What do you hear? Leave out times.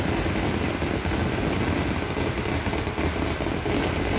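Kerala temple-festival fireworks (vedikettu): a continuous, dense barrage of firecracker explosions, the blasts packed so tightly they merge into one loud, unbroken din without a pause.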